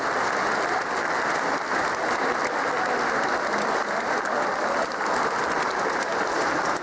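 Concert audience applauding: dense, steady clapping from a large hall full of people.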